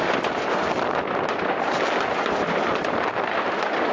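Many fireworks going off at once: a dense, continuous crackle with sharp bangs several times a second over a steady wash of overlapping blasts.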